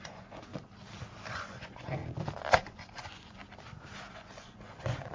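Cardboard mailer envelope handled and torn open by hand: paper rustling and scraping, with a sharp snap about halfway through.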